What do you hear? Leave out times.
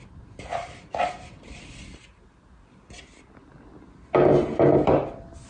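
Hands working shaggy bread dough in a bowl and turning it out onto a wooden table: soft rubbing and squishing of flour and dough, broken by a few thuds.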